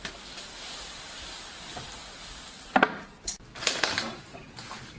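Steady hiss of water boiling in a wok set up for steaming as a plate is lowered onto the rack, then several sharp clatters of wood and crockery about three seconds in.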